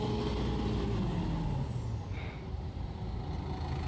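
UPS delivery truck's engine running as it drives up, dipping in the middle and growing louder near the end, with a thin high whine over the last second or so.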